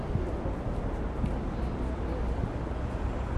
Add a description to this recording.
Its a warm afternoon, I get out of the bus and start walking. its crowded and traffic on the street... many buses returning from schools with children... and a bit annoying light wind. recorded: thursday, 22/10/2009 at 5:45 p.m